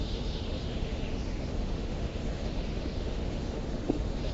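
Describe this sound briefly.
Small songbird twittering.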